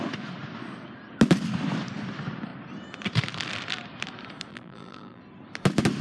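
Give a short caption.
Aerial fireworks display.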